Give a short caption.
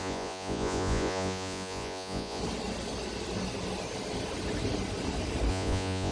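Inside a TECO Line streetcar running along its track: the steady rumble of wheels and running gear.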